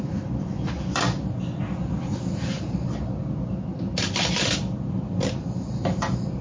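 Light clicks and knocks of cake-decorating tools being handled and set down on a countertop: one sharp click about a second in, a quick run of clicks around four seconds in, and a few softer ones after. A steady low hum runs underneath.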